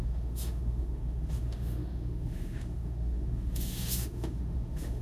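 Soft rustles of a leather wristlet being handled, a few times over, above a low steady rumble.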